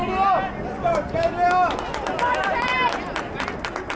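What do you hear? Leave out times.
Voices calling out across a sports field, short shouted calls rising and falling in pitch.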